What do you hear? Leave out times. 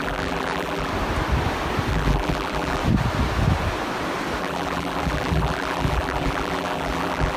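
Wind blowing over the microphone: a steady rushing noise with irregular low gusts.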